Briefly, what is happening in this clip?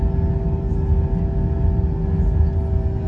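Airbus A320 cabin noise while taxiing: a steady low rumble from the engines and the wheels rolling on the taxiway, with a steady hum.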